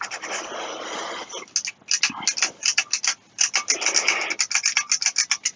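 A tissue rubbed over a circuit board to wipe off excess contact cleaner: first a continuous rub, then a fast run of short scratchy strokes, several a second.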